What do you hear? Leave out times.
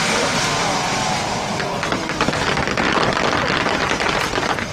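A mass salvo of fireworks rockets launching together with a rushing hiss.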